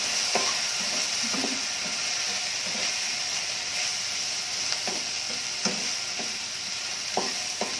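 Sliced mushrooms sizzling in a hot nonstick frying pan on a gas burner, stirred with a plastic spatula that scrapes and knocks against the pan now and then, more often near the end.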